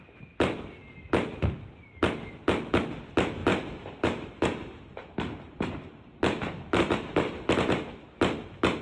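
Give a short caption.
Fireworks going off in a dense barrage: dozens of sharp bangs in quick succession, each with a short echoing tail, over a steady crackle.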